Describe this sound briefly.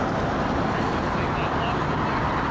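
Road traffic noise.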